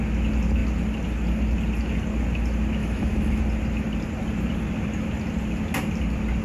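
Saltwater aquarium's water circulation running: a steady wash and trickle of moving water with a constant low pump hum. There is a single sharp click about five and a half seconds in.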